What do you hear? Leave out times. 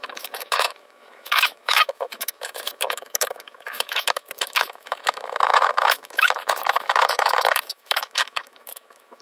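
Hands working on a radio-controlled car's chassis and brushless motor: irregular clicks, taps and scrapes of small metal tools, screws and plastic parts.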